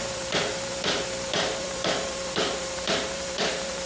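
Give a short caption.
Steady faint hum.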